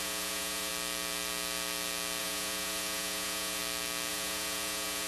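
Steady electrical mains hum with a layer of hiss: a constant buzz made of many evenly spaced tones, holding level without change.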